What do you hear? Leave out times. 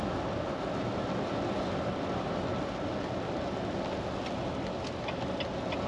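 Steady noise inside a Volvo semi truck's cab at highway speed in heavy rain: the engine running, tyres on the wet road and rain on the truck.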